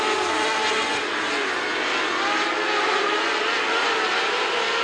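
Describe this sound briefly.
A field of winged micro sprint cars racing on a dirt oval, their high-revving 600cc motorcycle engines rising and falling in pitch as they go around.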